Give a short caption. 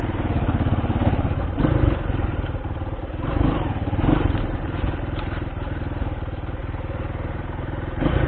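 Honda XR200's single-cylinder four-stroke engine running under way on a test ride after a carburettor repair.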